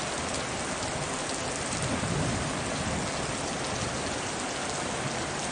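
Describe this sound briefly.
Heavy rain falling steadily in a thunderstorm.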